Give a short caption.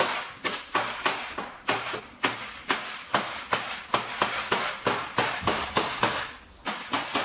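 Rapid hammering at a stainless steel door frame being fitted.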